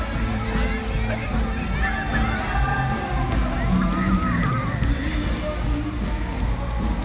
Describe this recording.
First Full Moon Festival, Aircraft flying through, A lot of tourists, Please turn up the volume, Binaural recordings, Zoom H4n+ Soundman OKM II